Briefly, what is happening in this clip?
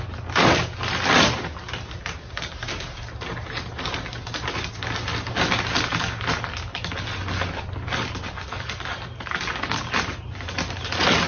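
A plastic bag of wood pellets being handled and poured into a pellet grill's hopper: rustling and scattered clicks.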